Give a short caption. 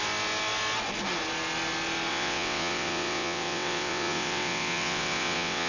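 Porsche 944 Spec race car's four-cylinder engine heard from inside the cockpit at full throttle.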